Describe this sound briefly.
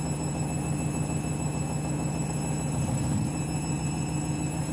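Candy Grand'O Vita front-loading washing machine on its 400 rpm final spin with a duvet load: a steady motor and drum hum.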